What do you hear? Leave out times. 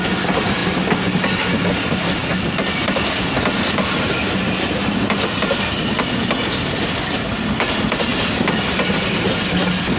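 Millat Express passenger coaches rolling past at close range, the wheels clattering over the rail joints in a steady clickety-clack.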